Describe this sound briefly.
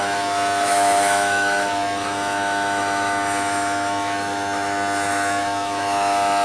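Corded electric hair clippers buzzing steadily as they shave a man's head down to the scalp.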